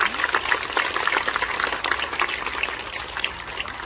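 Applause from a small audience: many quick hand claps at once, thinning out over the last second or so.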